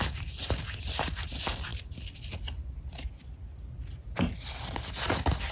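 Stiff paper game cards being fanned and sorted by hand: a run of light card clicks and slides, thinning out around the middle, with two sharper snaps near the end.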